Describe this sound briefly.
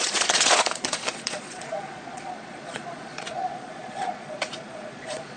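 Donruss Optic trading cards being flipped and slid off a hand-held stack.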